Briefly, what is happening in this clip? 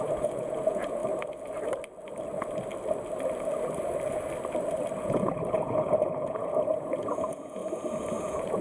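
Underwater ambience heard through a camera housing.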